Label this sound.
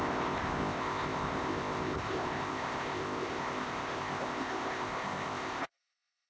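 ambient noise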